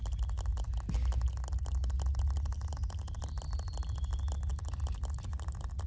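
Dense, fast crackling of tiny clicks over a steady low rumble, with faint high chirps near the start and again near the middle.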